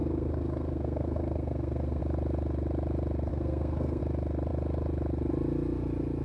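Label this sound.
vehicle engine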